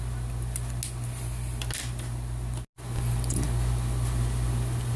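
A steady low hum with a couple of light clicks. About three seconds in, the sound drops out completely for a moment, then the hum comes back a little louder.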